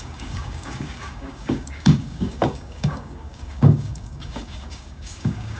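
Several soft thuds as balls of yeast dough are set down and pressed on a floured wooden board, the two loudest about two and three and a half seconds in.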